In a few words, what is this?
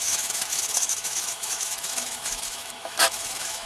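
polishing cloth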